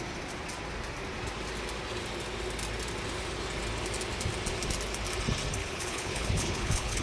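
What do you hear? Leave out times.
Stick (MMA) welding arc burning steadily, hissing and crackling, over a steady hum.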